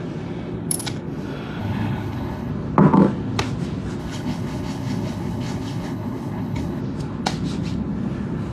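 Hands rubbing together, a soft run of brushing strokes. There are a few small handling clicks, and one loud thump about three seconds in.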